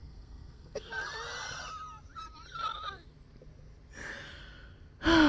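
A woman wheezing with laughter in four breathy, gasping bursts. The last and loudest comes a little over four and a half seconds in and falls in pitch.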